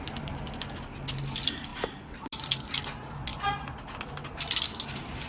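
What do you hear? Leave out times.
A pizza cutter rolling through soft dough on a wooden tabletop, with light metallic clicks and a brief rattle from the wheel on its axle. A low steady hum lies beneath.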